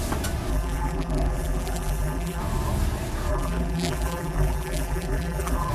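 Steady low rumble of a moving passenger train heard inside its compartment, with faint sound from the compartment's wall radio speaker as its volume knob is turned.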